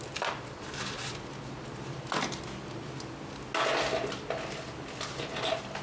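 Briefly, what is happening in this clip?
Hard parts of a water-cooling kit being handled and set down on a tabletop: about eight sharp clicks and knocks at irregular intervals.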